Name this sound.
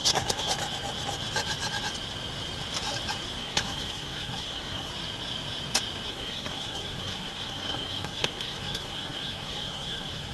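spatula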